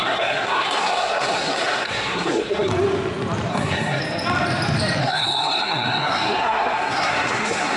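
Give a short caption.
Basketball game sounds in a large gym: a ball bouncing on the hardwood floor and players' voices calling out, echoing in the hall.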